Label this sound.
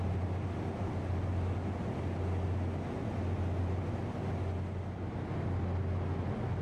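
diesel locomotive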